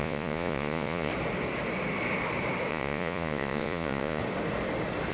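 Steady cabin noise of a 500 Series Shinkansen running: a continuous low rumble and rush from the wheels and the air, with a few faint clicks.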